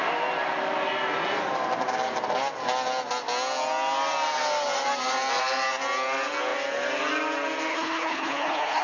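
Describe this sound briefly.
Several racing snowmobiles' two-stroke engines running at high revs, their pitches rising and falling as the sleds accelerate and back off around the oval.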